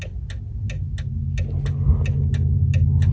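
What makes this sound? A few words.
car clicking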